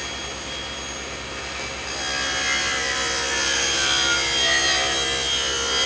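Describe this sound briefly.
Table saw running steadily as poplar boards are ripped to width along the fence.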